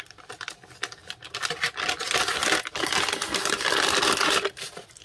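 White paper wrapping being unfolded and handled: a crinkly paper rustle of many small crackles, growing louder from about one and a half seconds in and stopping near the end.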